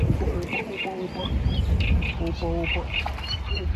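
Birds calling in short, high chirps, often in pairs, over faint low voices.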